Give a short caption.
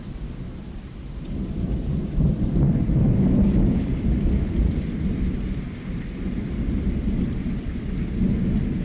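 Thunderstorm with heavy, steady rain.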